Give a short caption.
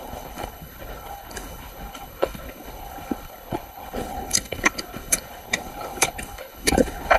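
Sharp snips of side cutters clipping the excess leads of freshly soldered capacitors on a circuit board.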